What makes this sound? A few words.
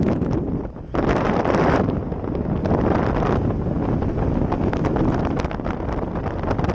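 wind noise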